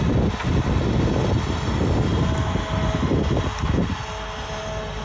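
Diesel engine of a self-loading log truck running under load to power its hydraulic knuckleboom loader as it swings and lowers a log, with a thin steady whine that comes and goes.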